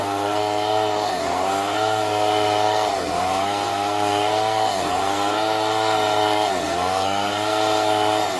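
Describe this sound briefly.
Stihl two-stroke chainsaw at full throttle cutting through a log.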